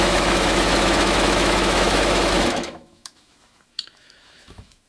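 Serger (overlocker) running steadily at speed, sewing a narrow three-thread overlock seam that attaches elastic to stretch knit, then stopping abruptly about two and a half seconds in. A few faint clicks follow.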